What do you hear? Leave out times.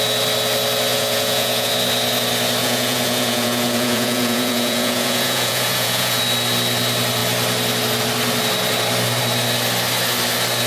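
Bosch GET 75-150 geared eccentric sander running steadily as it is pushed across a pine board, sanding off old paint. The tone shifts slightly from moment to moment as the sander moves and is pressed.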